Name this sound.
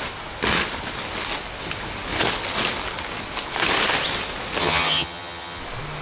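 footsteps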